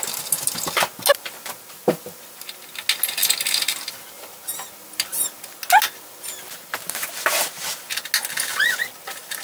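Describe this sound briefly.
Scattered light clicks, taps and scrapes of a screwdriver and small screws working against a steel PC case's drive bay as a plastic front-panel unit is fitted.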